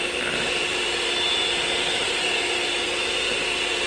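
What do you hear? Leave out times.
Electric hand mixer running continuously, its twin beaters whipping a liquid ice-cream base of cream and condensed milk in a plastic bowl: a steady motor whine that holds one pitch throughout.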